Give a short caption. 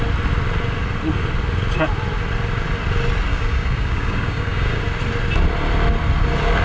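CFMoto NK250 single-cylinder motorcycle engine running while riding, with wind noise on the microphone.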